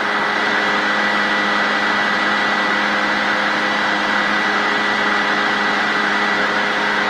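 Steady background hiss with an electrical hum and a thin high whine, unchanging throughout: the recording's own noise floor, with no other sound.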